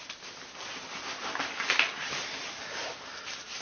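Soft, irregular rustling of a fabric rucksack pocket being handled: cutlery tucked away and a fabric wallet drawn out.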